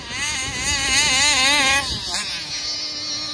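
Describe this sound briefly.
Two-stroke gasoline engines of large-scale RC cars running hard, their pitch wavering and sweeping up and down as the throttle is worked.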